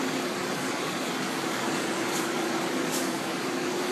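Taiwan Railways E1000 push-pull Tze-Chiang express pulling slowly out of the platform: a steady hum and rumble from the passing passenger cars, with two faint clicks about two and three seconds in.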